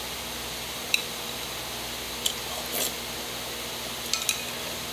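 A metal spoon clinking against a ceramic bowl of rice in water, several separate clinks with a brief ring, over a steady background hiss.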